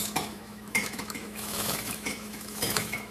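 Green-cheeked conure moving about in a stainless steel sink during its bath: irregular clicks and scrabbling of its claws and beak on the steel and a plastic water tub, with a few louder taps.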